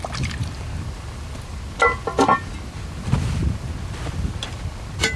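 Cast-iron Dutch oven lid being set on a pot full of water: sharp metal clanks with a short ring, the loudest about two seconds in, another half a second later, and a lighter one near the end.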